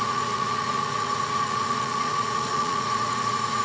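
Single-plane, soft-bearing vertical balancing machine spinning a rotor at steady speed for a trial run with a trial weight on its dial table: an even hum with a steady high whine.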